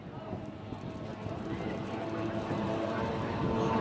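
Racing outboard hydroplanes' two-stroke engines running flat out as a pack, a dense, rough mechanical sound with steady high pitches that grows louder as the boats come closer.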